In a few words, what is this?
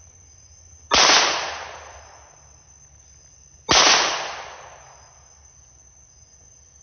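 gunshot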